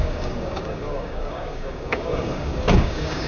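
A Chevrolet Malibu's car door being shut: one solid thump about two and a half seconds in, with a lighter click shortly before it.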